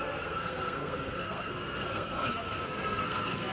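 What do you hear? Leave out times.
SOKO-built Gazelle military helicopters flying past, their rotors and turbine making a steady drone with a thin, steady high whine.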